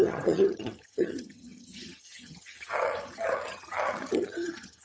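Chickpea curry boiling in a kadai, thick bubbles plopping irregularly.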